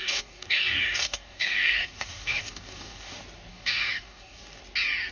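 Mongoose giving a series of short, harsh, raspy alarm calls, about six or seven in irregular succession, at lions standing over it.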